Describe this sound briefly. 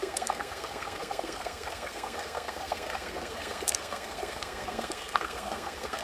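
Shallow stream water trickling steadily. A few sharp clicks sound over it as pearls are dropped into a handful of others and knock together.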